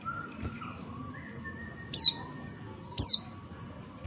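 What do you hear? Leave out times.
Female white-eye (pleci) calling.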